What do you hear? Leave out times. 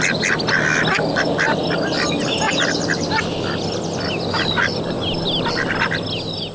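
A flock of domestic ducks quacking and chattering in rapid, overlapping calls.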